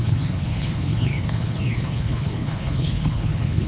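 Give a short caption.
Steady high chorus of crickets or cicadas over a low, continuous rumble, with a few short bird chirps.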